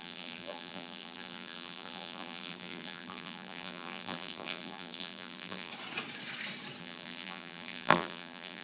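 Kitchen faucet running steadily into a sink, the stream splashing over a small vegetable held under it to rinse it. A sharp knock about eight seconds in, and a fainter one a moment later.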